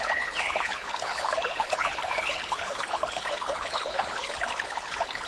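A forest stream gurgling and splashing over rocks: a steady, dense babble of running water.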